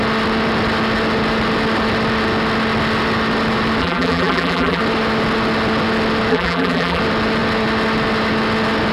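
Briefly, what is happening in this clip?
Motorcycle engine running steadily at motorway cruising speed, a constant hum under loud wind rush.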